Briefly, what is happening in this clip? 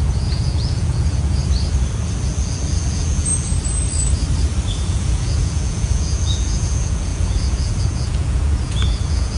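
Insects trilling high and steady in long stretches that stop and start, with a few short chirps, over a constant low rumble of outdoor background noise.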